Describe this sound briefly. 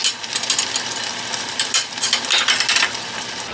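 Chicken stew in sauce sizzling and bubbling in a granite-coated wok.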